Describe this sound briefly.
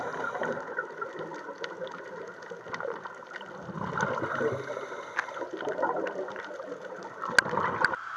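Muffled underwater sound heard through a camera's waterproof housing.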